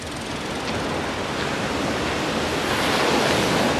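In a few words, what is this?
ocean waves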